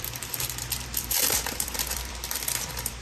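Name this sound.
plastic packaging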